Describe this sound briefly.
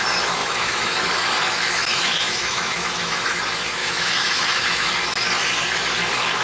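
Gamajet rotary impingement nozzle spraying a pressurised jet inside a clear plastic tank.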